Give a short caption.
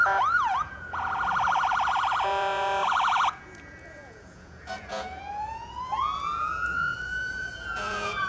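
Sirens of passing emergency vehicles, an ambulance and a fire truck, several at once and overlapping. They cycle between slow rising-and-falling wails and fast yelping warbles.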